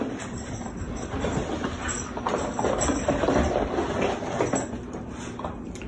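A Blue Heeler's paws and claws pattering on a hard laminate floor as it trots off to fetch its toy and comes back. The light, quick clicks are busiest in the middle.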